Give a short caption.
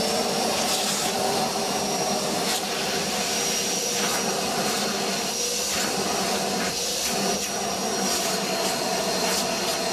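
Kärcher WD 2 (MV 2) shop vacuum switched on and running steadily under suction, a loud motor with a high whine and occasional sharp clicks.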